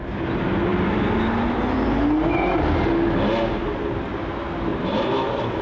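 BMW M5 F10's twin-turbo V8 with an Akrapovic exhaust pulling under acceleration, its pitch rising over the first couple of seconds and then holding steady.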